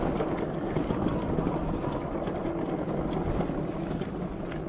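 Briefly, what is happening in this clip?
Wind rushing over a handlebar-mounted microphone while an e-bike rides a dirt singletrack, its tyres rumbling over the rough trail.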